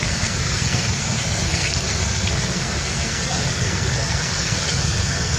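Steady outdoor background noise: a low rumble under an even hiss, with a few faint ticks.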